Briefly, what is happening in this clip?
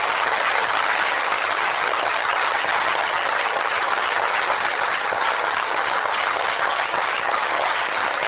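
Audience applauding: a roomful of people clapping steadily without a break.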